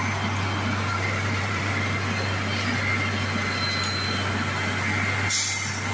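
Diesel engine of a 09-32 CSM track tamping machine running steadily: a low, even hum with a steady high whine over it. A short burst of hiss near the end.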